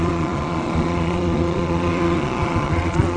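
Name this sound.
boat motor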